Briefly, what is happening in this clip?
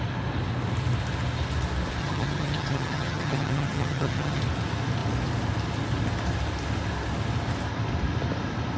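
Steady low rumble and rushing noise of a vehicle travelling at speed.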